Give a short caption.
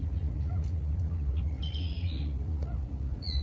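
Breeze blowing on the microphone.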